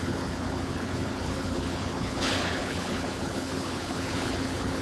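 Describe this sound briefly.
Davi CNC folding machine running: a steady low hum.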